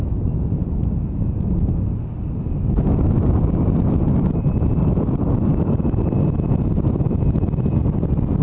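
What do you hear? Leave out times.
Wind buffeting an outdoor microphone.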